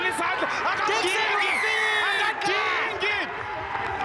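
Male commentator's excited, raised voice calling the play over crowd noise from the stadium.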